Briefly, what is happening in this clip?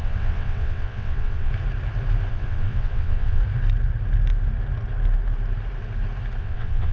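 Car driving on a snow-covered track, heard through an exterior-mounted camera: a heavy, steady low rumble of wind buffeting the microphone and tyre and road noise, with a few faint short rising whines now and then.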